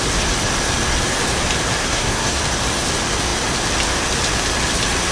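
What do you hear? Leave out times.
A steady, even hiss like heavy rain, with faint high steady tones running through it.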